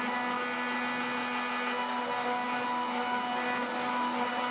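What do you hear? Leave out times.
CNC router spindle running at a steady high speed.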